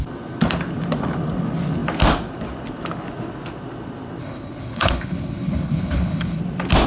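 A refrigerator door being shut twice: a sharp thud about two seconds in and another near the end, with softer sounds of the door being opened before each.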